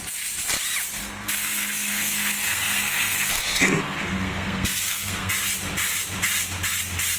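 Cordless power driver with a socket extension running in a couple of short spells, backing bolts out of the front of an engine block, with a few light metal knocks.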